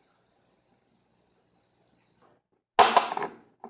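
Fidget spinner spinning, a faint steady whir, then after a brief dropout a loud short rattling clatter about three seconds in as it is handled, followed by a single click.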